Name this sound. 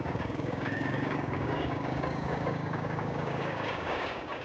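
vehicle engine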